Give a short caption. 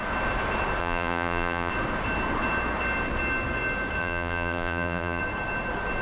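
Level crossing warning bells ringing steadily as the crossing's lights flash.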